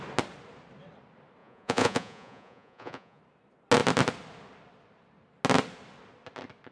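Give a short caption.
Aerial firework shells from a Senatore Fireworks display bursting one after another.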